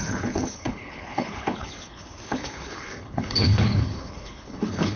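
Scattered light clicks and knocks of someone settling into the driver's seat of a utility vehicle and handling the controls, with the engine not yet running.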